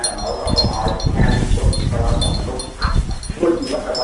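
Oxen eating fresh-cut grass at a wooden feed trough: irregular rustling and munching as the grass is pulled and chewed, busiest in the middle of the stretch.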